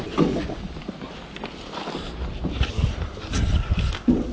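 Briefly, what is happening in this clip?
Several people talking and calling out, not close to the microphone, with a few sharp knocks of mountain bikes being handled.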